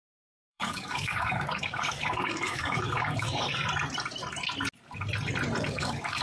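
Liquid splashing and dripping over a stone idol, a busy wet patter of small drops. It starts abruptly about half a second in, breaks off for a moment about four seconds later, then resumes.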